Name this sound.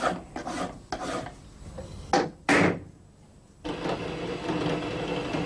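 file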